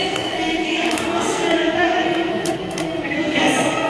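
Indistinct voices of a large seated crowd, with speech carrying through a big, echoing hall.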